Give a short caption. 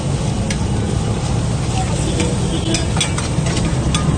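Food sizzling on a large flat iron griddle, over a steady low rumble.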